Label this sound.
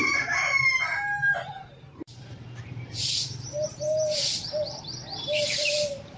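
rooster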